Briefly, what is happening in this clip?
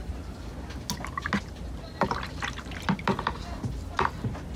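Liquid dripping and small sharp taps.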